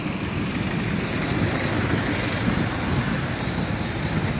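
Street traffic with a city bus driving past: steady engine and tyre noise, with a hiss that swells midway and eases near the end.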